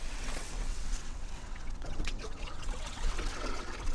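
Lake water splashing and trickling as a common carp is released from a wet fabric sling and swims off, with a sharp splash near the start and a few smaller splashes after.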